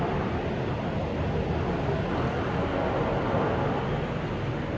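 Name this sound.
background noise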